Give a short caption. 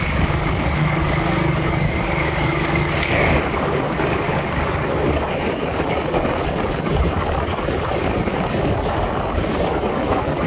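Motorcycle engine running at a steady road speed, with wind rushing over the microphone.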